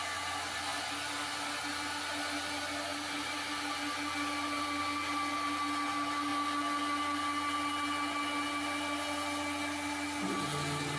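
CNC router spindle running with a steady high whine while the machine re-runs its cutting path over an MDF sheet, resumed mid-job to free a piece left attached.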